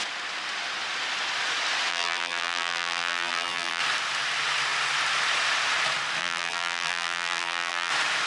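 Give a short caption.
HO scale model trains rolling along the layout's track: a steady hiss and rumble of small metal wheels on rails.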